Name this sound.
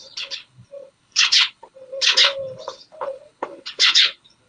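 myna chicks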